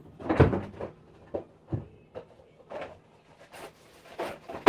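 Chicken pieces being shaken in a plastic bag of seasoned flour: irregular rustles and thuds, the loudest about half a second in and near the end.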